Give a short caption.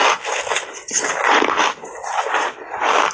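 Block ice coated in matcha powder being bitten and chewed: a run of irregular, loud crunches and scrapes of ice breaking between the teeth.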